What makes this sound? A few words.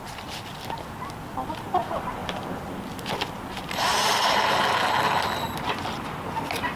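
cordless drill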